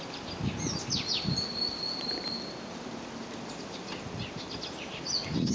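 Thin beading wire being pulled through glass seed beads, giving high scratchy squeaks and ticks. Soft knocks of handling come with them, the loudest near the end.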